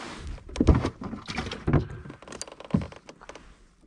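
Several hollow knocks and thumps against a plastic fishing kayak as a freshly caught crappie and the fishing gear are handled, after a brief rush at the start.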